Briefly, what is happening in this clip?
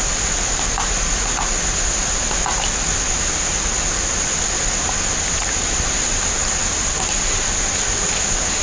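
Computer mouse and keyboard clicks, irregular and sparse, over a faint steady high whine and low hum.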